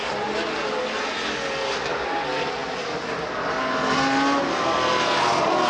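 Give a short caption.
In-cockpit sound of a Ferrari 365 GTB/4 Daytona's V12 at racing speed.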